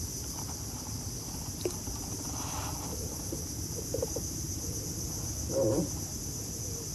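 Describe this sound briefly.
Steady high-pitched shrilling of an insect chorus, with scattered light knocks and clicks from handling gear in a wooden boat.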